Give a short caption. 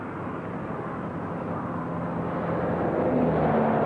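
A motor vehicle passing on the road.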